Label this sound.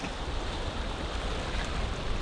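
ocean waves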